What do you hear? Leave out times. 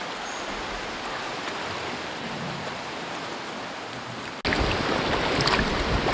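Sea swell washing and foaming over rocks at the foot of sea cliffs, with wind rumbling on the microphone.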